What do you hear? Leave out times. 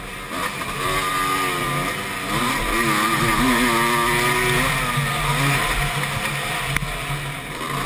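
Motocross bike engine revving up and down over and over through the gears at racing speed, under heavy wind noise on the helmet camera's microphone.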